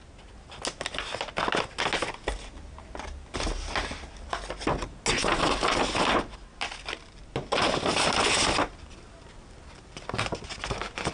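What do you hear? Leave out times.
White paper gift bags being handled and folded, the paper rustling and crinkling in irregular bursts.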